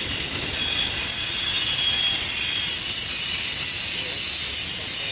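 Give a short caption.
Intermodal freight cars carrying truck trailers rolling past, a steady rumble of wheels on rail with several high-pitched squealing tones from the wheels.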